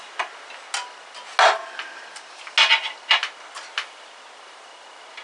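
Irregular light metallic clicks and taps as a feeler gauge is worked between the blade and the metal guide blocks of a 9-inch bandsaw's upper blade guide, checking their clearance. The loudest click comes about one and a half seconds in, with a quick cluster a second later, and the taps thin out near the end.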